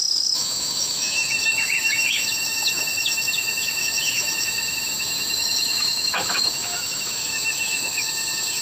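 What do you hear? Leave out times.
Steady high-pitched insect chorus in several tones, one of them a fast pulsing trill, with a few light knocks of bamboo slats being handled.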